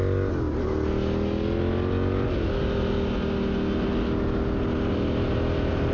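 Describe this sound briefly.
KTM 890 Duke's parallel-twin engine under way, its pitch climbing under throttle and dropping sharply at each upshift, several times.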